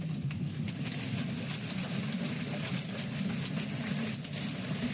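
Heavy hailstorm: a dense, steady clatter of hailstones pelting down over a constant low rumble.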